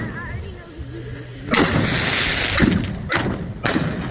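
Consumer fireworks going off: a sharp crack, then about two seconds in a hissing burst lasting about a second, followed by a string of sharp bangs about half a second apart.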